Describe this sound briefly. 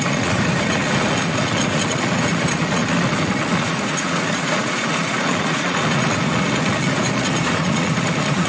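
Motorized rail cart running along the track, its small engine holding a steady low drone without pauses.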